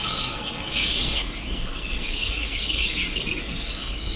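Songbirds singing in chorus, many quick chirps and whistles overlapping, over a low rumble that grows louder about a second in.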